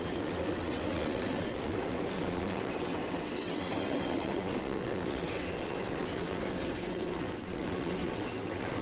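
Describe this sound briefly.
Double-stack container cars and trailer-carrying flatcars of a CSX intermodal freight train rolling past: a steady rumble and clatter of steel wheels on the rails, with short high wheel squeals now and then.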